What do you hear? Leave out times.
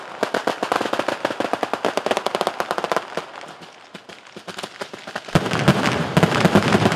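Ground-level fireworks: firecrackers going off in rapid succession, a dense crackling rattle of bangs.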